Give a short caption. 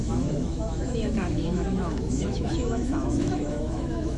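Indistinct voices talking over a steady low hum of room noise, typical of a busy restaurant dining room.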